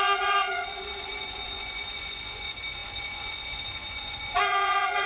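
D20E-class diesel locomotive sounding its multi-tone air horn in two short blasts, each just under a second, about four and a half seconds apart. The locomotive's engine rumbles steadily underneath.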